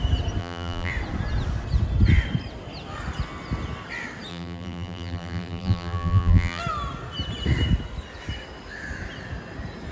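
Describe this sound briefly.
Peafowl and other birds calling: many short chirps and gliding calls.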